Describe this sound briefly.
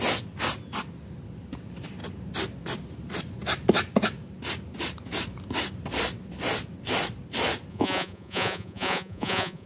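Stiff-bristled hand scrub brush scrubbing back and forth over a wet, muddy rug.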